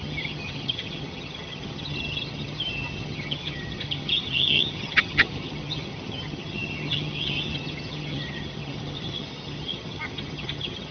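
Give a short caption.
Birds chirping and trilling on and off over a steady low hum.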